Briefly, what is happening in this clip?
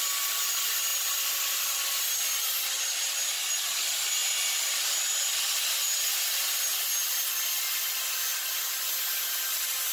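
Handheld angle grinder with a cut-off disc running steadily as it cuts through threaded rod.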